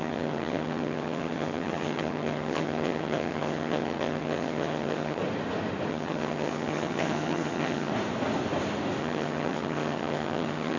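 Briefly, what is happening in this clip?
Covered hopper cars of a Canadian Pacific grain train rolling past: a loud, steady rumble of steel wheels on the rails.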